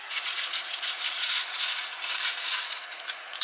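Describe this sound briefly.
A cast-iron pot and its lid being handled.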